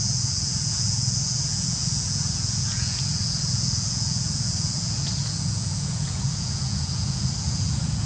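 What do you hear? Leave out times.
Steady, high-pitched drone of an insect chorus, over a constant low rumble.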